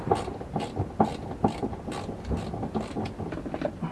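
Hand wrench tightening a greased front-seat mounting bolt into the floor rail: a regular run of short metallic clicks, about two or three a second.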